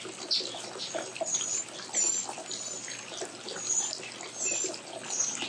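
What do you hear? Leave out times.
Small birds chirping and chattering at a garden seed feeder.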